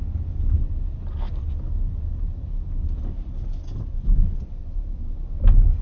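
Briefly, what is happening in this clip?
A car driving at low speed, a steady low rumble of engine and tyres.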